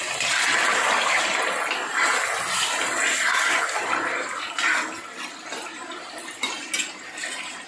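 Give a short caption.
Chicken pieces frying in hot oil in a wok: a steady sizzle, with a metal spoon stirring and scraping against the pan.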